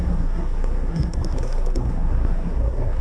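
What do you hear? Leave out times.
A boat engine running steadily with an even low hum.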